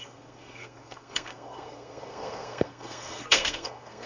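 Soft mouth sounds of eating over a steady low hum, with a sharp click near the middle and a louder knock about three and a half seconds in.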